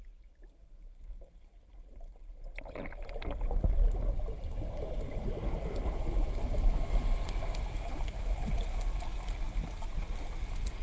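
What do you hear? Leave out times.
Underwater noise heard through a camera housing.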